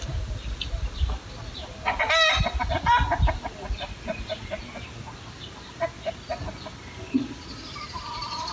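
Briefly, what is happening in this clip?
Chickens calling.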